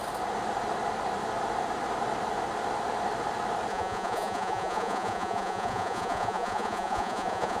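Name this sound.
GPU fan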